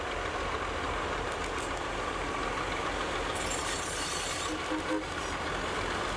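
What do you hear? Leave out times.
General Electric 80-ton diesel locomotive passing with its train of passenger coaches. The diesel engine drones steadily under the rumble of coach wheels on the rails.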